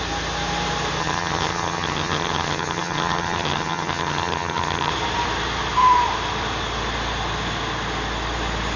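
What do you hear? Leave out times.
Trenitalia regional train arriving slowly at a platform over a steady low rumble.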